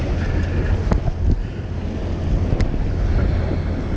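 Wind buffeting the microphone over the steady low rumble of a fishing boat's engine running.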